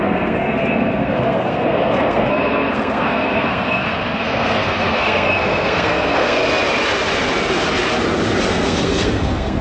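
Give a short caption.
Boeing P-8A Poseidon's twin CFM56-7B turbofans at takeoff thrust on the takeoff roll.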